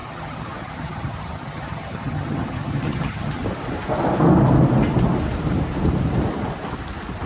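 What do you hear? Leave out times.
Steady rain falling.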